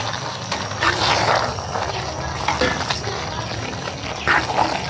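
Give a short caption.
Food cooking in a pot: a steady sizzling noise, with occasional knocks and clinks of a utensil against the pot.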